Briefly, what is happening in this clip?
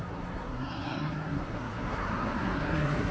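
Street ambience with vehicles passing.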